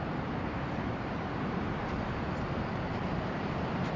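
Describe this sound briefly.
Steady traffic noise from vehicles on an elevated expressway overhead, a continuous rumble with no breaks.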